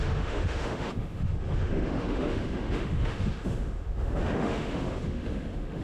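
Wind buffeting the microphone while skis hiss and scrape through soft snow on a steep descent. The noise swells with the turns, loudest twice, about two and four seconds in.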